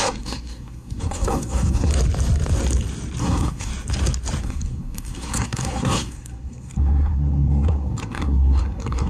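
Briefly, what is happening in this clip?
Large knife slicing through grilled pork with a crisp, charred crust: a run of irregular crunching cuts.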